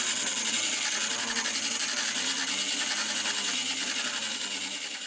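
Bench grinder running with a diamond wheel dresser held against its abrasive stone: a steady, hissing grind as the diamonds cut the wheel clean and true. It fades out near the end.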